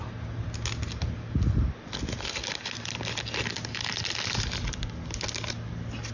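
Clear plastic card sleeve crinkling and crackling in the hands as a top-loaded trading card is worked out of it, thickest about three and a half seconds in. There is one low thump about one and a half seconds in.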